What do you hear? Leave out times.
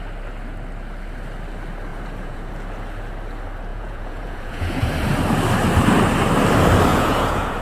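Sea waves washing on a shore in a steady wash.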